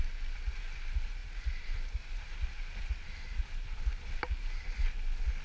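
Mountain bike rolling fast down a gravel dirt road: a low, uneven rumble from the bumps and the wind, with the tyres hissing over the gravel. A single sharp click about four seconds in.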